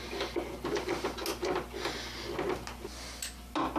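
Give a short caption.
A hand tool working into a wooden birdhouse's boards, with quick runs of clicking and rasping in three spells.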